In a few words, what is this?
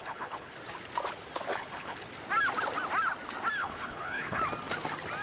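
birds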